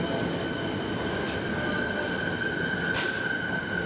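Electric suburban train rolling slowly past along the platform: a constant rumble with a steady high-pitched wheel squeal, and a single sharp clack about three seconds in.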